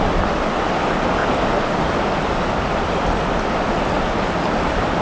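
Shallow river running fast over stones, a steady rushing of water.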